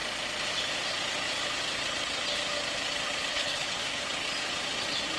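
A heavy engine idling steadily, a continuous even rumble.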